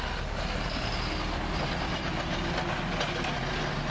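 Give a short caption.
Diesel engines of a tractor and a JCB telehandler running steadily at work.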